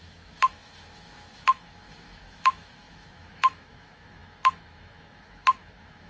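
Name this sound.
countdown timer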